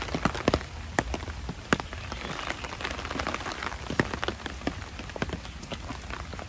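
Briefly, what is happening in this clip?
Steady rain falling, with many scattered louder drops ticking out above the hiss.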